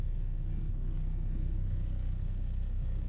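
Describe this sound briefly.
International DT466 inline-six diesel in a 1986 International S1800 school bus idling steadily, still warming up after a cold start at about 35 degrees, heard from inside the passenger cabin.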